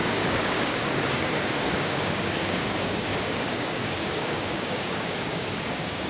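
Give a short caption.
Mountain creek rushing over rocks and small cascades.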